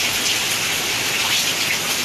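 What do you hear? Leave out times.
Heavy rain pouring down, a steady dense hiss with occasional sharper drop ticks close by.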